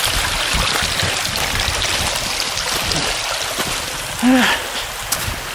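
Footsteps on the loose stones of a shallow riverbed over a steady trickle of water, with one short voiced sound from a person, rising then falling, about four and a half seconds in.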